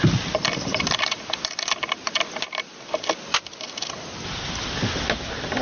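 Small metal parts clicking and clinking as a throttle actuator is worked loose from its galvanized sheet-metal mounting plate: a quick run of light clicks over the first few seconds, then a few sharper single clicks.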